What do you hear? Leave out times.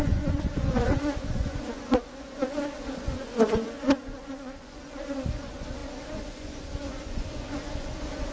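A swarm of honeybees buzzing around an opened hive, a steady hum with a few sharp knocks mixed in.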